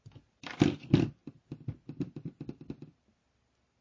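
Two or three sharp plastic knocks, then a quick run of light taps, about six a second, that stop a second before the end. This is a clear acrylic stamp block being tapped onto a dye ink pad to ink the stamp.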